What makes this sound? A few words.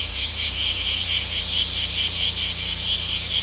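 insect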